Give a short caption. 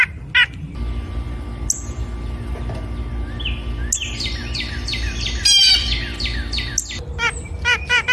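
Several songbirds singing and calling in turn: clear whistled notes, a run of about ten quick repeated notes, trills and chirps.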